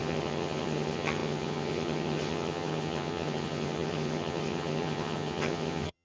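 A steady machine hum, with a few faint clicks of steel tongs on a nonstick pan as a piece of roti is lifted out. The hum cuts off suddenly just before the end.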